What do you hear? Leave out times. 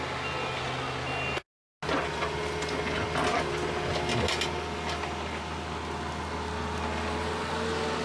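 Mini excavator's diesel engine running steadily as it digs, with scattered clanks and scrapes of the bucket and shovels in soil and gravel.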